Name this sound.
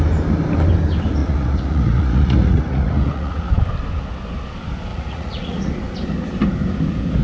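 vehicle engine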